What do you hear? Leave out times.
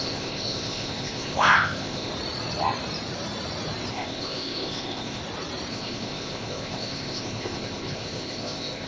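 Insects chirping steadily in a high, evenly repeating pulse over a faint even hiss.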